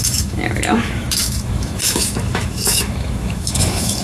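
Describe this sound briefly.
Small metal dip-pen nibs clinking and rattling in a little tin as it is handled: a scatter of light clicks.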